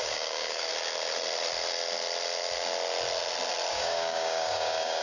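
Cuisinart CEK-30J electric knife running, its motor and reciprocating serrated blades making a steady buzz as they saw down through a cream cake topped with candied chestnuts and black beans. The buzz gets a little stronger from about four seconds in.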